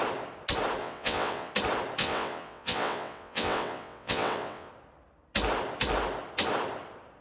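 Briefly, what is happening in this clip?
Smith & Wesson M&P 15-22, a .22 LR AR-style rifle, fired semi-automatically at an indoor range.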